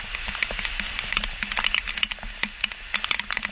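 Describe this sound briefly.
Heavy rain pouring: a steady hiss with many sharp, irregular taps of drops striking close to the microphone.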